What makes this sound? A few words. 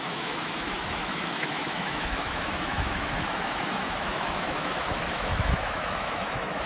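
waterfall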